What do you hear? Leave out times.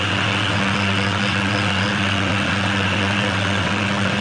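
Steady low electrical hum with an even hiss above it.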